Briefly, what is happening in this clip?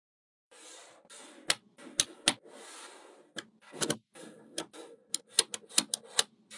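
Small magnetic balls clicking sharply as strips of them snap onto a magnetic-ball model, in quick runs of clicks, with softer sliding and scraping of ball pieces across the table between the runs.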